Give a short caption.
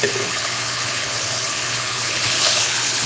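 Meatless chicken strips sizzling in olive oil in a stainless steel skillet.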